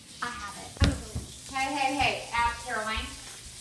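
A child's voice making several short, high-pitched wordless vocal sounds, with a sharp knock about a second in.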